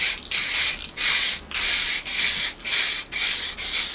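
Aerosol can of khaki matte spray paint hissing in short bursts, about eight in four seconds, each roughly half a second long with brief gaps between, as paint is sprayed onto a rifle.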